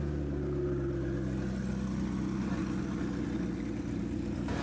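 Engines of a Liberty Walk widebody McLaren and the old motorcycle behind it, running steadily at low revs as they roll slowly past at close range. A burst of noise comes in near the end.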